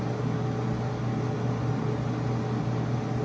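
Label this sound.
fan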